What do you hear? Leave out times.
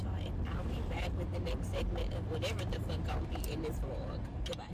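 Loud low rumble of a moving car heard from inside the cabin, with a woman's voice talking under it.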